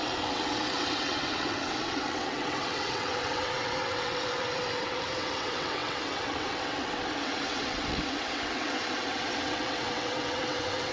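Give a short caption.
Radio-controlled scale MD 600N helicopter flying, with a steady high whine from its drive and rotor.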